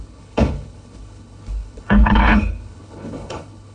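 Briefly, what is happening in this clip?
Plates and tableware knocking and scraping on a stone countertop: a string of short knocks.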